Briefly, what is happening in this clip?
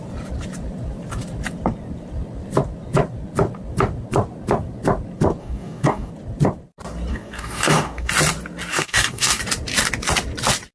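Kitchen knife slicing fish cake, onion and garlic on a cutting board.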